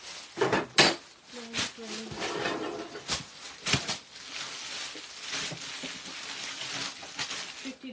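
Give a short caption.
Clear plastic saree packaging crinkling and rustling as packed sarees are handled and opened, with scattered sharp crackles.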